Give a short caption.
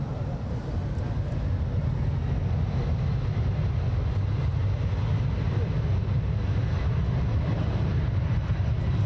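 British Airways Embraer E190SR jet's two turbofan engines at take-off thrust during the take-off roll and lift-off.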